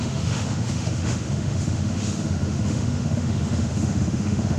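A motor engine running steadily with a low rumble.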